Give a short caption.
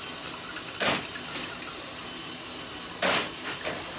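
Water running steadily.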